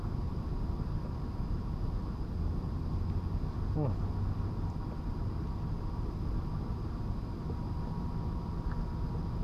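Steady night-time outdoor background: a faint, continuous insect drone over a low rumble. A short hummed "mm" comes about four seconds in.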